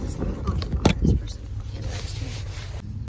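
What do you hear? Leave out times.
Low, steady rumble inside a car.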